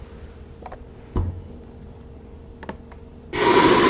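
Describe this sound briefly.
Blended green-chile sauce poured from a blender jar into a large steel pot.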